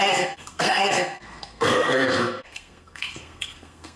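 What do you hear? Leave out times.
Close-up chewing and wet lip-smacking on spicy chicken wings: a long run of small, quick clicks.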